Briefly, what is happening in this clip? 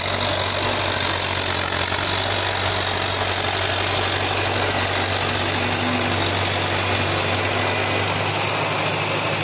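Mahindra Yuvo tractor's diesel engine running steadily under load, pulling a rotavator through hard soil.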